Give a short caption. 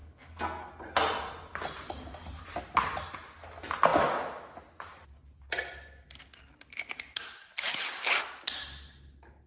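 Irregular clicks, knocks and clatter of hands handling a power cord, a plug and tools.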